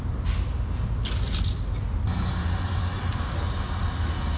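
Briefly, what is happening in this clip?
A steady low rumble throughout, with short rustles of vinyl wrap film being handled.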